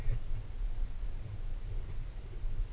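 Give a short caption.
Steady, uneven low rumble on the microphone of a climber's point-of-view camera.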